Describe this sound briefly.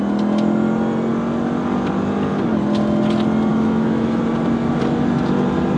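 Supercharged V8 truck engines at full throttle in a roll race, pulling hard.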